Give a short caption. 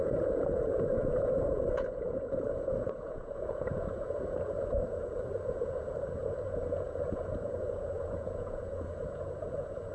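Muffled underwater noise of pool water churned by swimmers' fins: a dense rushing with fine bubbly crackle, heard through an underwater camera's microphone.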